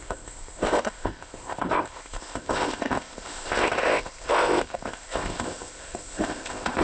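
Dry hay rustling and scraping against wood in irregular bursts as it is packed by hand into the chamber of a home-built wooden manual hay baler, over a steady high-pitched insect trill.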